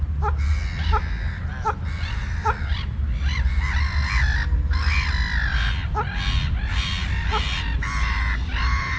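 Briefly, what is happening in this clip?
Domestic white waterfowl calling over and over, many overlapping calls with short sharp notes among them, over a steady low rumble.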